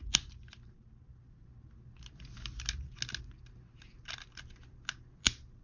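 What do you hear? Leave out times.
Hard plastic toy parts being handled and snapped together as wheels are pushed onto a Playmobil ATV's axles: scattered small clicks and taps.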